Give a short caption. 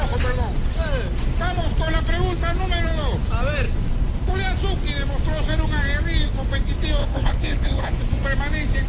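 People talking in a TV studio, over a steady low rumble.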